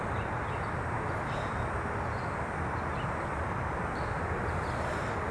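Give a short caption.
Outdoor street ambience: a steady low rumble and hiss with faint, scattered bird chirps.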